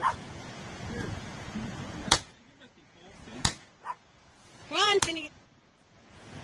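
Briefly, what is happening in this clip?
Fireworks going off.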